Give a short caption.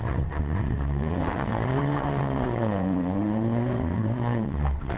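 Demolition derby car's engine, heard from inside its stripped cabin, revving up and dropping back again and again. Sharp crashes of metal on metal from hits on other cars come at several points.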